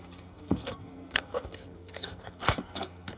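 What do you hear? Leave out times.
Small hard parts and hand tools being handled on a workbench: irregular clicks, taps and light scrapes throughout, over a faint steady electrical hum.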